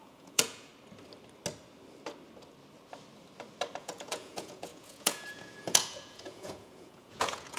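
Irregular sharp clicks and taps of RAM sticks being pressed into a desktop PC's motherboard memory slots and handled in their clear plastic packaging, with a quick run of clicks near the end.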